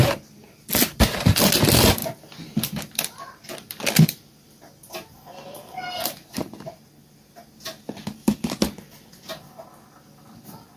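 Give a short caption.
Plastic and foil food packaging crinkling and rustling in several separate bursts as grocery packets are picked up and handled, with small clicks and knocks between.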